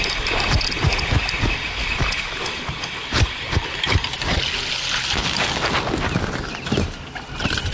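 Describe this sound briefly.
Birds chirping over a low steady hum while a spinning reel is worked.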